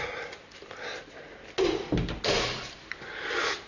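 A light switch clicks off, then about two seconds in come two sharp knocks, the second the loudest, and some handling noise from an interior door being opened.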